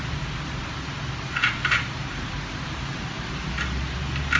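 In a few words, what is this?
ring light stand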